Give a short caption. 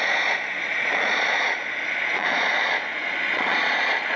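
Lionel Vision GS-4 O gauge model steam locomotive's sound system playing an evenly repeating steam chuff with hiss as the engine runs.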